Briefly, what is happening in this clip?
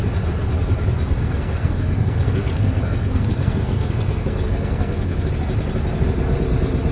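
Motorized canoe's outboard engine running steadily as a low, even rumble.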